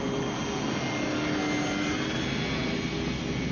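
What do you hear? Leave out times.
Small battery-powered RC foamboard bush plane in flight overhead: its electric motor and propeller give a steady drone.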